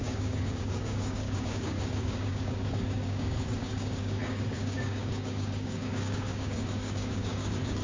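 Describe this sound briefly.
A crayon rubbed back and forth on paper to color in, heard as a faint, steady scratching of quick strokes over a steady low hum.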